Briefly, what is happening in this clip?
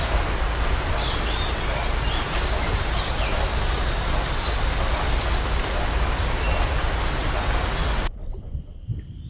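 Wind rushing and buffeting over the microphone above choppy open water.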